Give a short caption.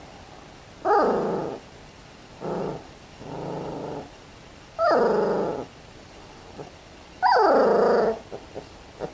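Three-week-old puppy whining: four loud drawn-out cries that slide down in pitch, with a couple of softer, shorter ones between them.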